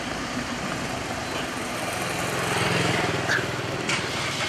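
A vehicle engine passing close on a street, its low rumble swelling to its loudest about three seconds in, over steady traffic noise. A short sharp click comes just after the peak.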